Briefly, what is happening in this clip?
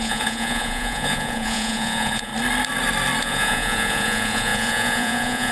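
Off-road race buggy's engine running hard at speed, heard loud and close from on board.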